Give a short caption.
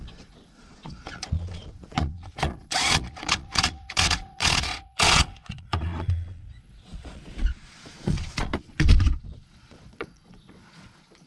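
Wrench working the nut on the bottom mount of a gas cylinder (gas strut): scattered metal clicks, scrapes and rubbing as the tool is handled and turned.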